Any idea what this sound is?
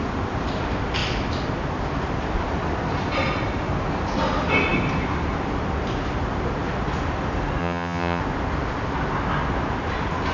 Soundscapes > Urban
urban-backyard-water-dripping-cars-mumbles
ambience recording from a backyard in hamburg in summer with muffled sounds of life around and some water dripping from a roof.
ambience, street